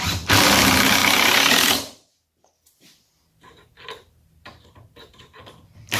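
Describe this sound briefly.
Cordless DeWalt drill/driver working screws in a cedar slab.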